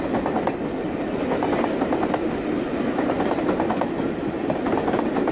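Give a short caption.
Steam-hauled passenger train passing close by and running away, its wheels clattering rhythmically over the rail joints.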